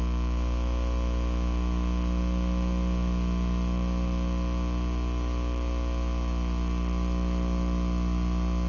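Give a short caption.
Steady electrical mains hum with a stack of buzzing overtones, slowly wavering in strength and with nothing else over it.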